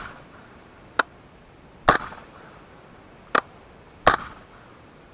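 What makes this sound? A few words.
suppressed rifle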